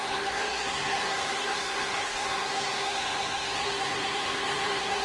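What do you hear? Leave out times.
Ferrari 412T2 Formula One car's 3.0-litre V12, recorded onboard. It runs near full revs.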